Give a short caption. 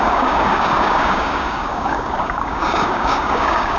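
Small waves washing onto a sandy beach.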